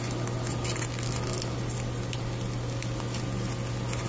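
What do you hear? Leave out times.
A sheet of origami paper being folded and creased by hand into a petal fold: faint, scattered crinkles and soft clicks over a steady low hum.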